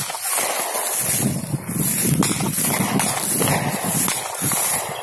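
Rustling and footfalls of someone moving through field vegetation with the recording phone, with a few sharp cracks.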